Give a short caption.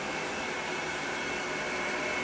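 Robot vacuum cleaner running: a steady whirring hum with a thin, high whine over it.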